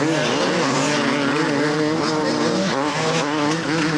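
Several two-stroke motocross bikes racing on the track, their engines revving up and down in overlapping tones as the riders work the throttle and shift.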